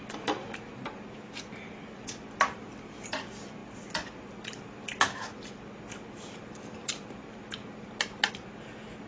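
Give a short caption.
A metal fork clinking and scraping against a plate and a pot of ramyun noodles during eating, with small mouth sounds of eating.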